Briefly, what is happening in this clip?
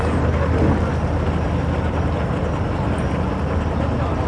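Outboard motor of a small center-console boat idling, a steady low hum.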